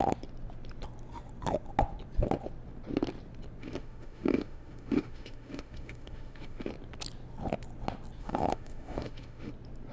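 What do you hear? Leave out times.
Close-miked chewing of black slate and clay stones.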